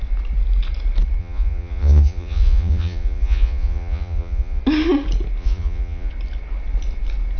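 A woman eating cup yakisoba and rice with chopsticks: chewing and small clicks of chopsticks on the bowls, with a short voiced sound about four and a half seconds in, over a steady low rumble.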